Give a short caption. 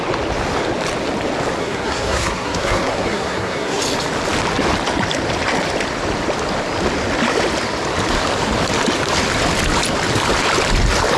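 Steady rush of a shallow, riffled stream flowing over stones.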